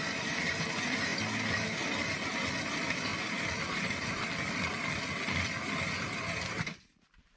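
Ice auger boring through lake ice, a steady grinding crunch of the spiral blades cutting, which stops abruptly about six and a half seconds in as it breaks through the roughly 8 to 9 inches of ice.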